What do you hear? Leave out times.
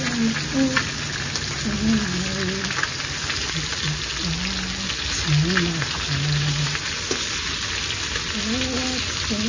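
Chicken wings steadily sizzling as they brown in hot oil in an electric skillet, with a few light clicks.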